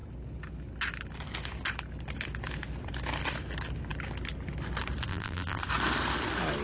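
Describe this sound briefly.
8 mm agate stone beads clicking against one another and a glass bowl as they are poured into a plastic zip-top bag: a few single clicks.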